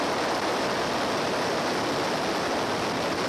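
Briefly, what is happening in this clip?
Steady rushing helicopter cabin noise, turbine and rotor wash mixed with wind over the microphone.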